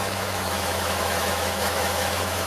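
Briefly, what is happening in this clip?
Ford Motorsport 460 cubic-inch big-block V8 with Cobra Jet aluminum heads running on an engine dyno.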